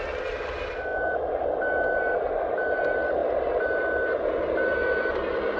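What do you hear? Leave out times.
Radio-controlled scale truck's sound module giving about seven reversing beeps over a steady engine sound.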